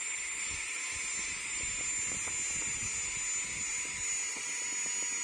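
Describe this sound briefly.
Handheld vacuum cleaner switches on and runs with a steady high motor whine as it sucks dust from around the scanner's paper-feed roller and sensor area.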